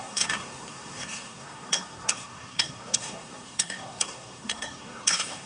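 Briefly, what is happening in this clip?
Metal spatulas scraping and clacking against a flat-top griddle in irregular sharp strikes as corn kernels and shredded cheese are pushed and gathered, over a steady sizzle from the hot plate.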